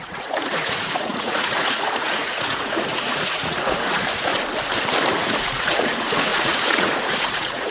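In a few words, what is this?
river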